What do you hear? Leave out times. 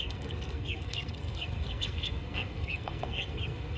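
Ducklings peeping.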